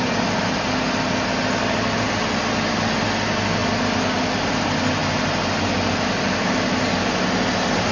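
Steady background hiss with a faint low hum; the spooning of the powder makes no distinct sound.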